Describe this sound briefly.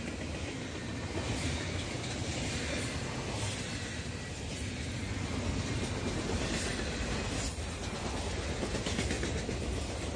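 Intermodal freight train of double-stack container well cars and trailer cars rolling past: a steady rumble of steel wheels on rail with a clickety-clack over the rail joints.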